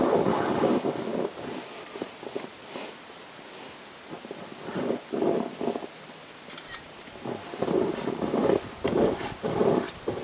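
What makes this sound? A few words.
rustling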